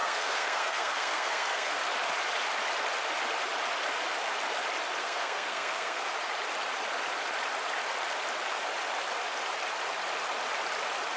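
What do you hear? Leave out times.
Steady rush of a shallow river running fast over a stony riffle.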